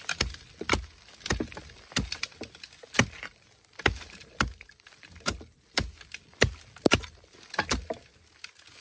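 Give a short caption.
Hand digging tool striking and scraping into hard earth: a few spaced knocks, a lull.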